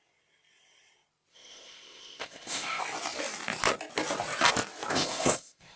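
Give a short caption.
Clear plastic wrapping and paper packaging crinkling and rustling in irregular bursts as a box is unpacked by hand, with a few sharp crackles.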